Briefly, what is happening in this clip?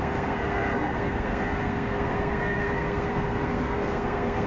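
Kintetsu 2610-series electric motor car running under way: a steady rumble of wheels on rail with a few held whine tones from the drive.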